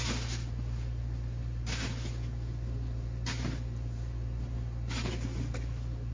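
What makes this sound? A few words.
snow shovel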